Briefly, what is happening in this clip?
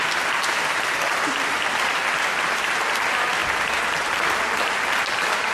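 Concert audience applauding: near silence.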